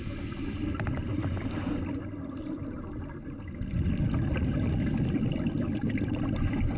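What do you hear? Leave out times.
Scuba regulators exhaling underwater.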